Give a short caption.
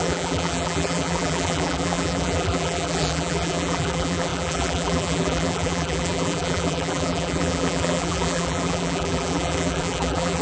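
Steady background hiss with a low hum, unchanging throughout, and no distinct sounds from the surgery.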